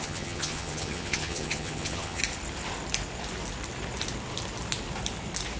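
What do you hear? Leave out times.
Light drizzling rain: a steady hiss with many small, irregular drop ticks.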